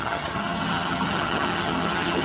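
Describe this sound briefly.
Beko BKY 2317 B washing machine in its wash phase.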